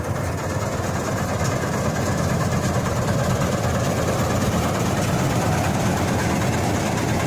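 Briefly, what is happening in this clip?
Gurdial 651 self-propelled combine harvester running while harvesting soybean.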